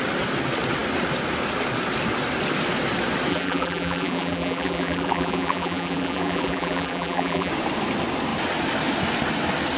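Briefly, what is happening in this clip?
Fast-flowing rocky stream rushing over stones: a steady rush of water whose tone shifts abruptly a few times.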